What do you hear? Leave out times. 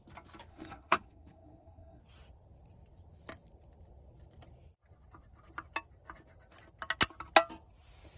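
Empty aluminium soda cans handled by hand: scattered light clicks and taps of thin can metal.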